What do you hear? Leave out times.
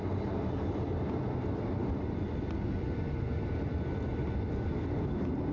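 Cabin noise of a Boeing 737-800 taxiing, its CFM56 engines at idle.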